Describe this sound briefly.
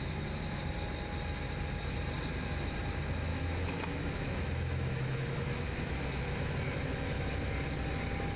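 Diesel railcar running, heard from inside the passenger cabin: a steady engine hum mixed with the rumble of the train moving along the track.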